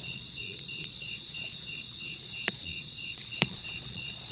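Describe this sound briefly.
Wood campfire crackling.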